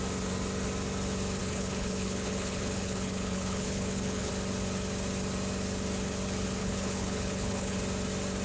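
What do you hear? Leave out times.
Motorboat engine running at a steady speed under the load of a towed tube, with a constant rush of wind and churning wake over it.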